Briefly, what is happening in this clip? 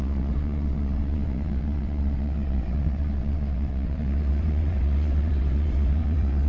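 A combine harvester's engine running at a steady idle.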